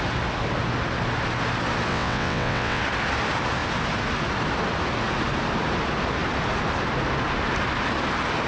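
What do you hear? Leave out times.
Steady rushing noise of a steam-hauled passenger train running past and away: the coaches' wheels on the rails and the exhaust of the LNER Peppercorn A1 locomotive Tornado blend into one even sound with no clear beats.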